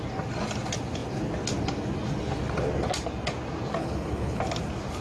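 Scattered clicks and knocks of plastic and metal parts being handled and fitted on a brush cutter engine during an ignition coil replacement, the sharpest knock a little past three seconds in, over a steady low background hum.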